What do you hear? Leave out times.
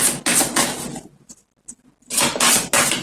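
A deck of tarot cards being shuffled by hand.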